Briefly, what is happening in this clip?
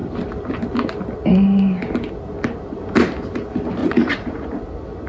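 Small irregular clicks and handling noise as the gold-tone metal clasps of a crossbody strap are worked onto a leather handbag's rings.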